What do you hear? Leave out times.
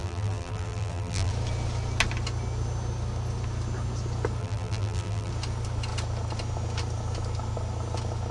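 Cessna 172's propeller engine at low power, heard from inside the cabin as the plane rolls out after landing and taxis.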